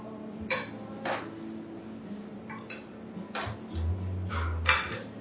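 Dishes and metal utensils clinking at a bakery counter: a handful of separate sharp clinks, a second or more apart.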